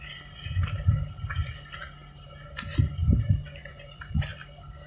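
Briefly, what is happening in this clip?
Wind buffeting the microphone in irregular low gusts, with a couple of short faint chirps late on.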